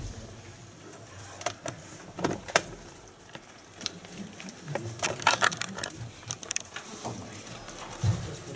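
Scattered light clicks and knocks with paper handling as ballot papers are cast into a clear plastic ballot box and the box is moved along a table, with faint murmuring voices in the room.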